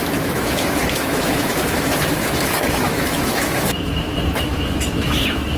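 Steady rain hiss with scattered sharp drops and taps. About two-thirds of the way in the hiss stops abruptly, and an insect's steady high-pitched trill carries on with a few ticks.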